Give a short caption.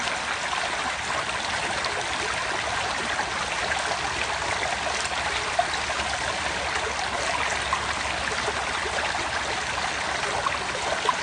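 Shallow creek water running over rocks in a riffle: a steady rush and burble.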